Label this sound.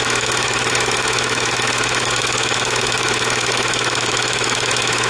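film projector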